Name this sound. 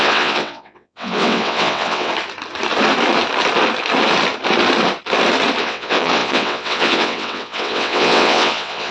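plastic bag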